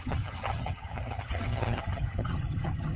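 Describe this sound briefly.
A dog wading and splashing through shallow river water, an uneven run of small splashes.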